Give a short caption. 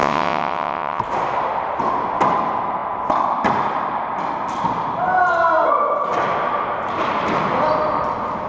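Racquetball rally in an enclosed court: repeated sharp cracks of the ball off racquet strings and the walls and floor, each ringing in the hollow court. Short squeaks of rubber-soled shoes on the hardwood floor come between the hits.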